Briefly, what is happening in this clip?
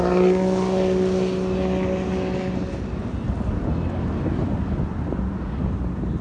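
Sea-Doo personal watercraft engines revving as the jet skis carve and spin close by, the pitch stepping up and down with the throttle.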